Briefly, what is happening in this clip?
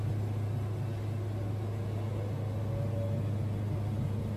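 Wood-Mizer LT70 band sawmill running with a steady drone as its head travels and the band blade cuts into a white oak log.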